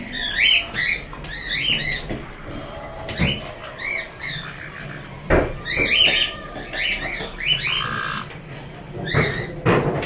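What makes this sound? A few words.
parrot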